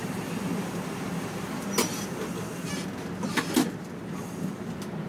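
Bus engine idling, heard from inside the cabin, with two sharp knocks, one about one and a half seconds in and a louder one about three and a half seconds in.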